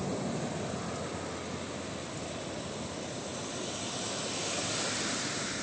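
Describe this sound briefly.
Surf.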